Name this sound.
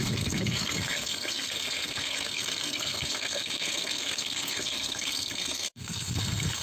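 frying fish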